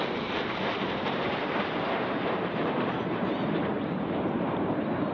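A formation of BAE Hawk T1 jets flying past, their Adour turbofan engines making a loud, steady rushing jet noise.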